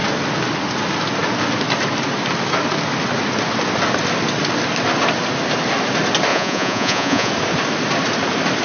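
Thunderstorm rain falling steadily, a dense hiss with scattered sharp ticks of drops striking close by.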